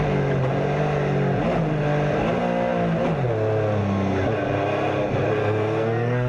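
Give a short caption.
Chevrolet Beretta Trans-Am race car's V8 engine at racing speed, heard onboard. The revs climb through the gears and fall away under braking for the corners, several times over.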